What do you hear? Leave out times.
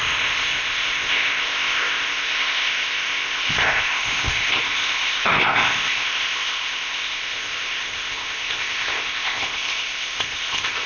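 French fries deep-frying in hot oil, a steady sizzle. A spoon scoops through the pan.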